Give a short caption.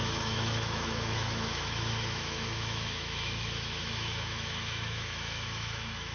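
Ride-on lawn mower engine running steadily under load as it cuts grass, a constant pulsing hum.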